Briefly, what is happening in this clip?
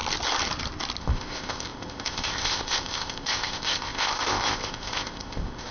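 Plastic wrap and card-pack wrappers being torn open and crinkled by hand, a run of crackling rips.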